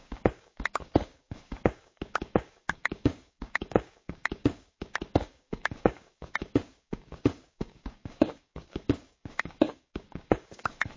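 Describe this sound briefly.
Minecraft's stone digging sounds.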